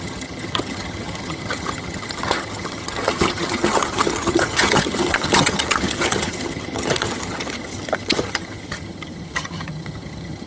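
Footsteps crunching over dry pine needles and gravel while a mountain bike is wheeled across the ground. The crackling comes unevenly and is loudest about five to six seconds in.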